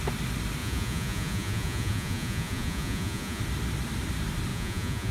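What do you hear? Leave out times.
Cabin noise of a Boeing 757-200 taxiing, heard from inside at a window seat over the wing: a steady rumble from its Pratt & Whitney PW2037 turbofans at taxi power and the wheels rolling over the taxiway.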